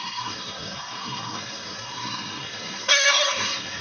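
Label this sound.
traffic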